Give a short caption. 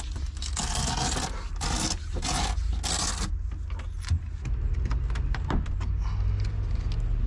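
Hook-and-loop Velcro tearing as an LED light strip is pulled off its backing.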